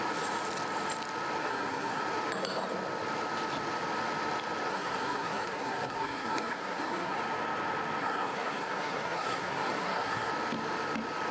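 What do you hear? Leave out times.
A machine running steadily: an even, constant noise with a steady high whine in it.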